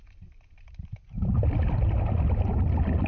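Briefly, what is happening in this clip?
Underwater scuba breathing.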